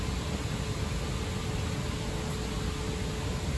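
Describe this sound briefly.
Interior of a CTA 5000-series rapid-transit car under way: a steady rumble of wheels on rail and running noise.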